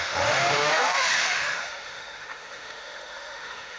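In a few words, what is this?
chainsaw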